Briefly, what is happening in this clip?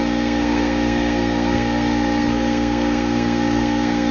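Craftsman air compressor running steadily at an even pitch, its pump building pressure in the tank.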